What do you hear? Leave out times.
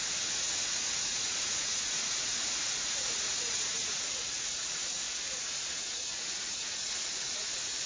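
Steam locomotive No. 191, a North British-built engine, blowing off a jet of steam from low on its side.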